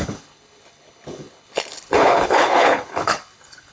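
Potato masher mashing soft cheese in a stainless steel bowl: several short scraping strokes against the metal, the longest about two seconds in.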